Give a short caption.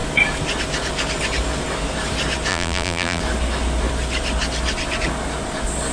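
Fire-making hand drill.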